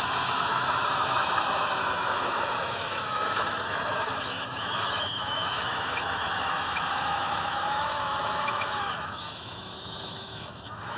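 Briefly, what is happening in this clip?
RC Cat 963 track loader's motors and gearing whining as it drives and works its bucket. The whine rises and falls in pitch, with a few short lulls and a couple of sharp clicks.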